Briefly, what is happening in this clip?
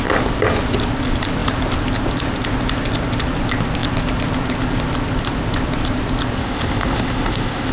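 Cats pawing in a plastic tub of water after floating treats: scattered light splashes and taps.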